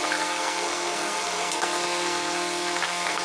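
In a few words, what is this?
screwdriver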